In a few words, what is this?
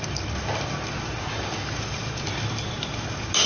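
ladle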